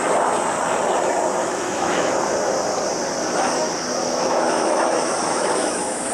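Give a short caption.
Outdoor summer ambience.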